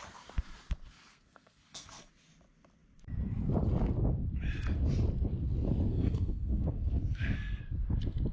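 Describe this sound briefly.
Wind buffeting the microphone.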